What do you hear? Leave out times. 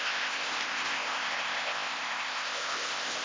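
HO scale model passenger train running on its track: a steady hiss and whir of the small wheels and motor.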